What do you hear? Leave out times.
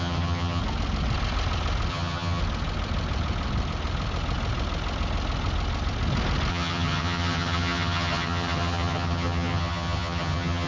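Ford 4000 tractor's three-cylinder diesel engine idling steadily, standing still.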